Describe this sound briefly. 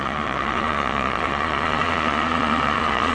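Stalowa Wola Ł-34 wheel loader's diesel engine working under load while stacking straw, with a steady whine.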